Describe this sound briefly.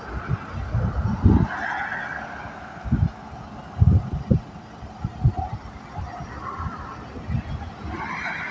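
Wind buffeting the microphone over passing road traffic.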